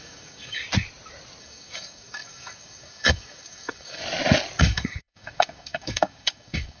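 A few sharp knocks with brief rustling of leaves and undergrowth as a tool works at the ground, the loudest about four and a half seconds in. Then quick, light clicks of chopsticks stirring and tapping in a plastic bowl.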